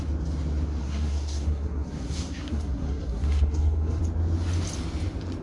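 Low steady rumble of wind on the microphone, with faint rustles of clothing as a body's pockets are searched.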